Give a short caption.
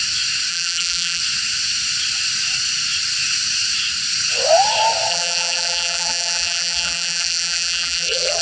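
Whale calls.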